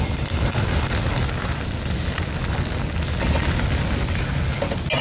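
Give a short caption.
Beef chunks frying in a mess-kit frying pan over a Sterno canned-heat stove.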